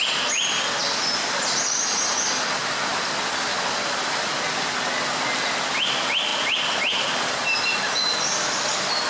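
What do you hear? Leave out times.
Small songbirds singing in several short phrases of high chirps and fast trills, over the steady rush of a flowing stream.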